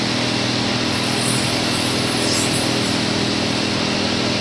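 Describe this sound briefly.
Steady mechanical drone with a low hum throughout.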